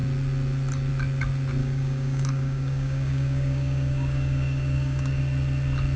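Steady low electrical hum with a few faint computer mouse clicks scattered through it.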